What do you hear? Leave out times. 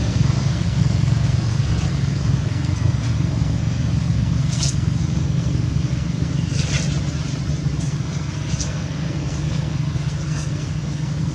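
Steady low background rumble.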